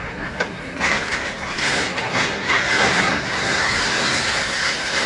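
JCB backhoe loader demolishing a brick wall: its diesel engine runs while masonry breaks and rubble crashes down. A couple of sharp knocks come just before half a second in, then a dense, loud clatter and rumble of falling debris.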